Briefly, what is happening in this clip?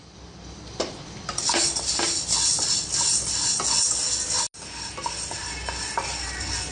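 Whole green moong beans being dry-roasted in a nonstick kadai and stirred with a wooden spatula: a dense rattle and scrape of the dry beans against the pan. The sound breaks off suddenly a few times where the clips are cut together.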